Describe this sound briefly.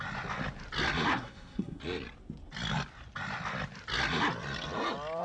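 Recorded bull sounds.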